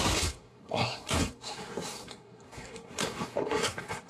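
Tear strip ripped along the top of a corrugated cardboard shipping box: one loud rip at the start, then short scrapes and knocks as the cardboard flaps are pulled open.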